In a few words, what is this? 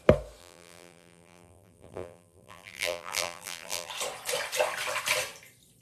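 water splashing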